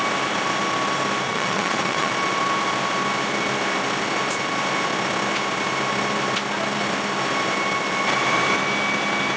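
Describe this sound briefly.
Steady drone of a ship's engine-room machinery, with a constant high-pitched whine running through it.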